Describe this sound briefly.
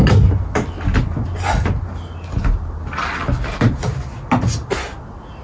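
Dry-tooling ice axes and feet knocking and scraping on a climbing wall's holds as a dynamic move is made.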